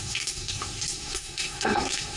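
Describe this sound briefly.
Mustard seeds and urad dal frying in hot oil in a small nonstick pan for a tempering: a steady sizzle with many scattered sharp crackles as the seeds splutter.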